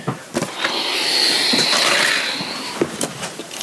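Soft rustling and scraping as a small toy train is handled and moved about against fabric, with a few light clicks and one sharper click about two seconds in.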